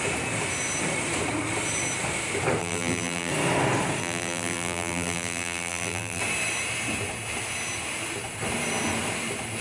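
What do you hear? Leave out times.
Armature commutator welding machine running.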